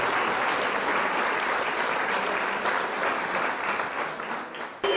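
Applause from a crowd: dense, continuous clapping that fades down near the end and is cut off abruptly about five seconds in.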